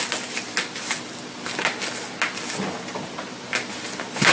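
Cat scraping its claws at a small mat on a wooden floor: a string of irregular sharp scratches and ticks, with a louder rough burst of noise near the end.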